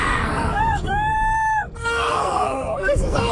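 Riders on a slingshot ride screaming and yelling in flight, with pitch swooping up and down and one long held scream about a second in, over wind rushing on the microphone.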